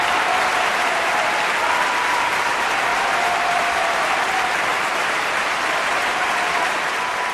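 Crowd applause, steady and dense, beginning to fade near the end.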